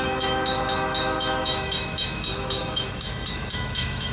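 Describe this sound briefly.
Railroad grade-crossing bells ringing steadily while a CSX freight's diesel locomotive sounds two long chord blasts on its horn.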